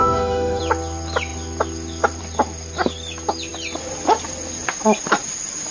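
Chickens clucking, with a few short clucks near the end, amid small high chirps and a run of light ticks about twice a second.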